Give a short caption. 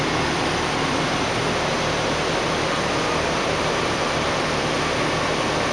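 Campbell vertical CNC grinder running with coolant spraying inside its enclosure: a steady rushing noise with a faint hum through it.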